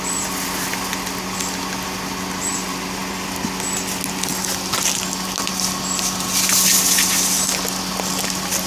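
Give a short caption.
Handling noise of cat food and a paper sheet being set down on asphalt.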